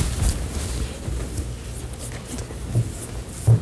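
Handling noise at a desk: a sharp knock just at the start, soft rustling, and a low thump near the end.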